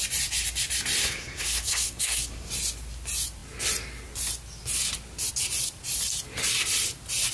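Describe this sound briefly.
Charcoal stick scratching across sketchbook paper in many quick, irregular strokes, faint.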